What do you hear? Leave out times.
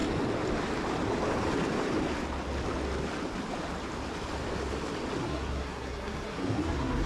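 Sea waves washing against shore rocks, a steady surf wash, with wind buffeting the microphone in low rumbles.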